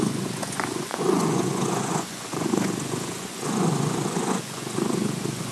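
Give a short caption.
Grey domestic cat purring right at the microphone.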